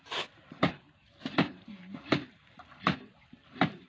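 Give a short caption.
A mason's trowel slapping cement plaster onto a brick wall.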